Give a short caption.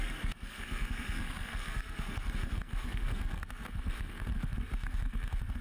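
Skeleton sled's steel runners scraping and rattling over bobsleigh-track ice at high speed, with wind buffeting the helmet-mounted microphone: a loud, continuous rumbling roar.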